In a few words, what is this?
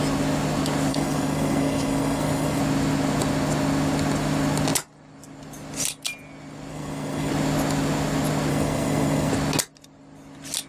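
desoldering pump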